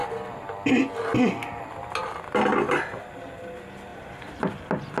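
Metal pan lid and spoon clinking against a steel stew tray, with a few short vocal sounds in between. Near the end, sharp evenly spaced knocks begin, about three a second.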